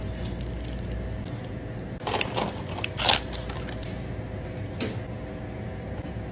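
Plastic snack packaging crinkling and tearing open in a few short bursts, the loudest a little past the middle, over a steady low hum.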